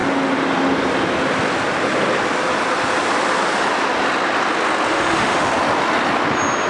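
Steady road traffic at a roundabout: an articulated tipper truck pulls away and cars and vans pass, with a faint engine hum fading out in the first two seconds. Wind buffets the microphone.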